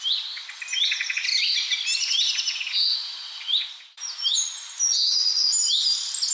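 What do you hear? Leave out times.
Small songbirds singing in a continuous chorus of high chirps and trills.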